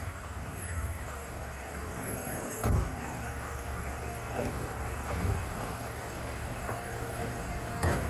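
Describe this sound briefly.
Autocar ACX Labrie Automizer side-loading garbage truck's engine running as the truck drives up and stops, with air-brake hiss and several sharp knocks.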